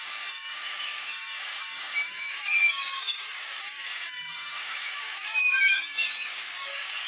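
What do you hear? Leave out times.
Angle grinder with a cut-off disc running at a high whine.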